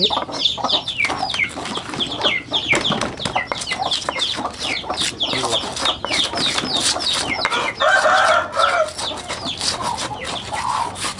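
Chickens clucking, with quick falling chirps again and again and a longer call about seven and a half seconds in. Under them, a pestle grinds chilies and garlic in a stone mortar with short scraping strokes, and near the end a hand starts grating coconut on a grater with a steady rasping.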